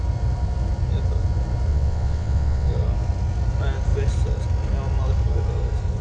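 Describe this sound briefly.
Steady low rumble of a moving vehicle heard from inside its cabin.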